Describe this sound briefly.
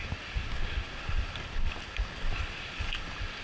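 Creek water rushing over rocks, under irregular low wind buffeting on the camera microphone, with a few sharp taps.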